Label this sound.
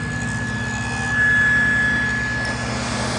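table saw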